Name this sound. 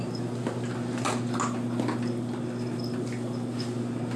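cat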